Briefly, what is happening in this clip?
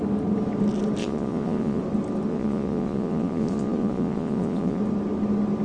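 Soft squishing and faint crackling clicks of a crumbly curried shrimp filling being pressed by hand into a hollowed bitter melon, over a steady low hum.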